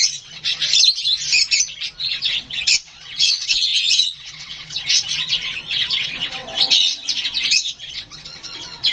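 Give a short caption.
A young hand-reared lovebird chick calling nonstop with rapid, shrill chirps: the food-begging calls of a chick waiting to be syringe-fed.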